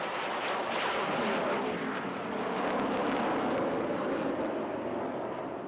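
Jet aircraft, BAE Hawk trainers, passing overhead. Their turbofan roar builds to its loudest about three seconds in and eases off near the end, with a falling pitch as they go by.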